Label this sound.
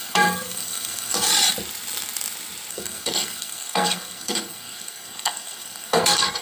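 stir-frying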